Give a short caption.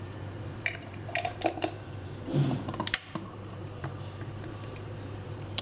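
A thick milkshake pouring from a blender jug into a glass tumbler, with a few light clinks and knocks of glassware, over a steady low hum.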